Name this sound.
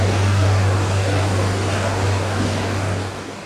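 stream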